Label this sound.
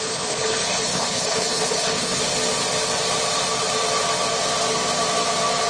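milling machine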